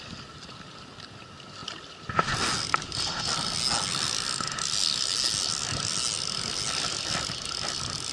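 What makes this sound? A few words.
fishing reel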